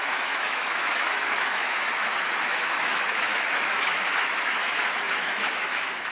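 Audience applauding, fading over the last second or so and then cutting off suddenly.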